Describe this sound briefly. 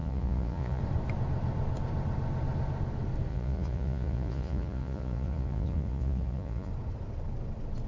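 Isuzu Gala III coach's 12PE1 V12 diesel engine running while the bus is under way.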